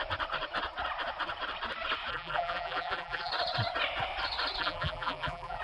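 Domestic fowl calling: a dense, rapid chatter of clucks and short calls, with a few low thumps among them.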